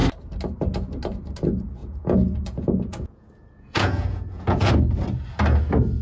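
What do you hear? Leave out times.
Perforated steel mounting strips and a shelf board being handled and fitted to the truck canopy's metal side rails: a run of uneven metal clanks and knocks.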